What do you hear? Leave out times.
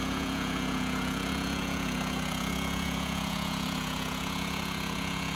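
The 7.5 HP petrol engine of a self-start mini tiller with a rotavator running steadily.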